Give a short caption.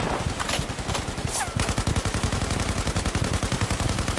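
Battle gunfire: rapid, continuous machine-gun fire with scattered single shots.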